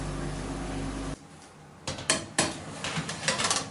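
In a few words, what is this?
baking tray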